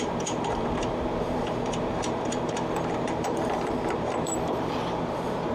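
Small metal clicks and scrapes of hex nuts being threaded and tightened by hand on a drill press's threaded depth-stop rod, fitting a lock for the spindle depth. The clicks come irregularly, more thickly near the end, over a steady low hum.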